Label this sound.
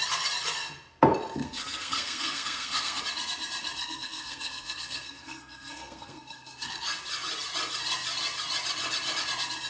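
pot scrubbing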